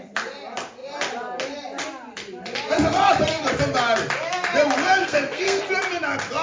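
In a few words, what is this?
clapping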